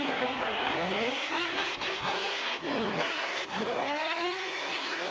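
Drift car's engine revving hard, its pitch climbing and then dropping sharply about three times as the throttle is lifted and reapplied. The tyres squeal as they spin through the slide.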